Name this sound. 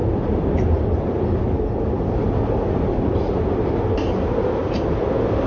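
vehicle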